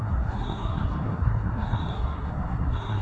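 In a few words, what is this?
bird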